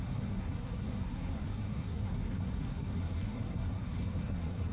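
Steady low rumble of a car's road and engine noise heard inside the cabin.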